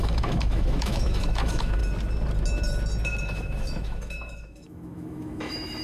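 Cattle walking past on a paved road, hooves clopping, over the low rumble of the van's idling engine. About five seconds in, the sound changes abruptly to the quieter, steady hum of the van's cabin while it drives along the road.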